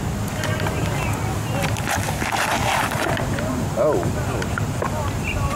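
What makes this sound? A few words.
footsteps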